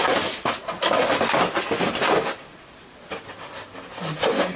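Cardboard box and packaging rustling and scraping as a plastic mask on its cardboard backing is handled and lifted out, in a run of bursts over the first two and a half seconds and a shorter bout of handling near the end.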